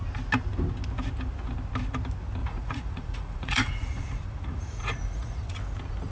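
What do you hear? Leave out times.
Screwdriver and copper wire working the terminal screws of a metal AC disconnect box: scattered small metallic clicks and scrapes, with three sharper clinks, over a low steady rumble.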